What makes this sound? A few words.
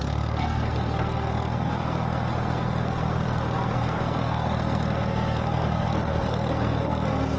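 tractor engine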